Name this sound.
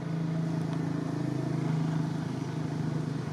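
engine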